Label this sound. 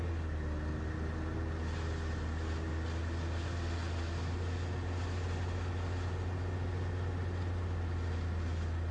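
snowmobile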